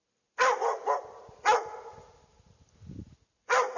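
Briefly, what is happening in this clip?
A dog barking in short bouts of a few barks each.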